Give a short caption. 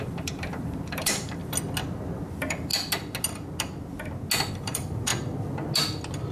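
A metal wrench clicks against a bolt and the engine's metal in short, irregular taps as a tight bolt on a Harley-Davidson engine is worked loose a bit at a time.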